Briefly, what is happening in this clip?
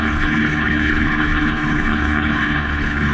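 Vehicle engine heard from onboard, pulling up through the gears.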